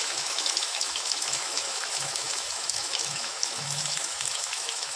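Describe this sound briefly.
Sliced onions sizzling in hot oil in an aluminium kadai.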